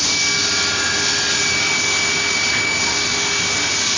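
Okuma MA-50HA machining center running: a steady mechanical rushing hiss with a constant high whine and a lower hum, the hiss swelling briefly at the start and again near the end.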